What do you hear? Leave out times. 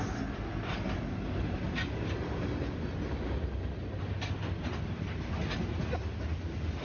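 Norfolk Southern freight train passing close by.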